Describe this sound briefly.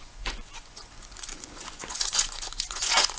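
Foil wrapper of a baseball card pack being torn open and crinkled by gloved hands.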